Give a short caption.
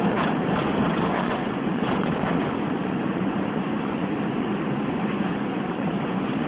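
Steady running noise of a car heard from inside the cabin.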